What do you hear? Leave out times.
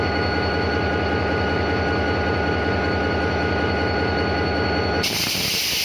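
Diesel freight locomotives passing close by with their engines running.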